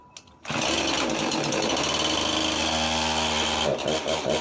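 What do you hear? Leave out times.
A Husqvarna 346XP two-stroke chainsaw cold-started.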